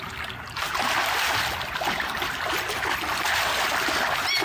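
Water sloshing and splashing in an above-ground frame pool as children move about and one goes under into a handstand. A child's voice breaks in briefly near the end.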